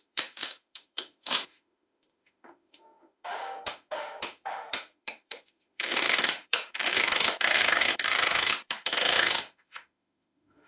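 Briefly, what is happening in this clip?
Small magnetic balls snapping together in sharp separate clicks.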